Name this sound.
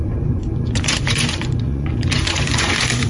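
aluminium foil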